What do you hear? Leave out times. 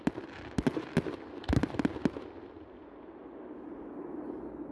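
Fireworks display.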